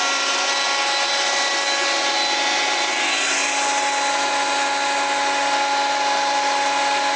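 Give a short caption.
Parkside PADM 1250 A1 planer-thicknesser running: a steady, high electric-motor whine with the rushing noise of the cutterhead planing a board fed through it.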